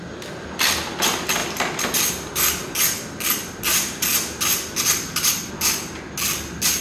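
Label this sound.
ratchet wrench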